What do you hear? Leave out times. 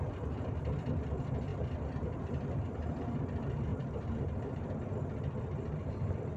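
Inside a Volzhanin-5270 city bus under way: steady engine and road rumble.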